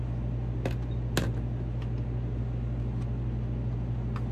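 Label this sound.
handling noise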